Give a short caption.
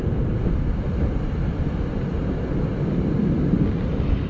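Steady low rushing outdoor noise with no distinct events.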